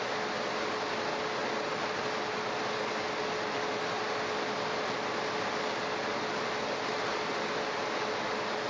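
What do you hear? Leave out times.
Laser cutting machine running while it engraves stone tile: a loud, steady fan-like whir with a constant mid-pitched hum.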